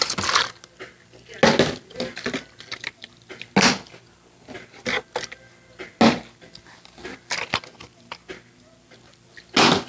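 Plastic water bottle being flipped and hitting a wooden tabletop again and again: four sharp knocks about two seconds apart, the last after a longer gap, with lighter clatter between.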